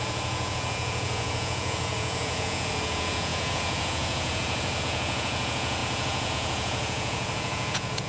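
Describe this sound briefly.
Motor yacht engine-room machinery running: a loud, steady drone with a low hum and a thin high whine over it.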